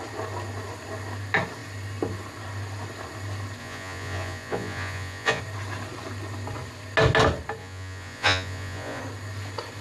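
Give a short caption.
Wooden spatula stirring sauce in a metal wok, with scattered knocks and clinks of the spatula against the pan.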